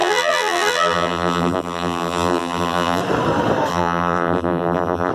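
A vehicle horn blares with a warbling tone for about the first second, then gives way to steady street traffic noise and wind gusting on the microphone.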